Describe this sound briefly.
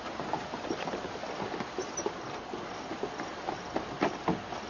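Irregular light knocks and taps over a faint steady hiss.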